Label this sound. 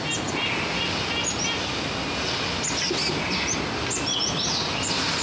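bird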